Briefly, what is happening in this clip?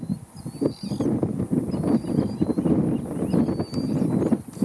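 Wind buffeting the microphone.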